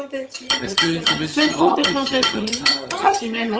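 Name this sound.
cutlery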